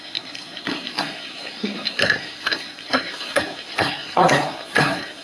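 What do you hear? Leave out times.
Metal fork clinking and scraping against a ceramic serving platter and plate as grilled food is served, in irregular light taps.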